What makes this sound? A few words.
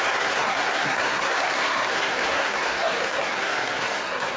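audience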